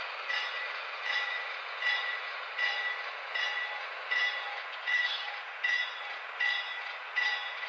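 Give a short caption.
Sound system of HO scale Union Pacific AC6000 model diesel locomotives.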